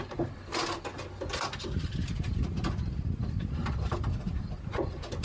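Scattered sharp clicks and light knocks of hand tools and tape measures being handled against a plywood box frame. A low rumble comes up about one and a half seconds in and carries on under the clicks.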